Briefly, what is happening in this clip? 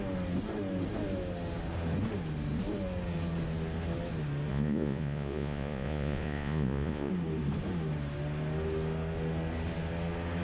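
Sea-Doo GTI 720's two-stroke twin engine running at speed under way on the water, its revs swinging up and down again and again.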